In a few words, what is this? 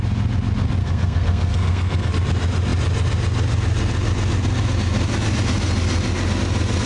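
diesel locomotive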